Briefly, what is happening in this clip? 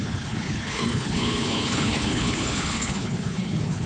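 A steady low engine rumble, like motor traffic idling close by.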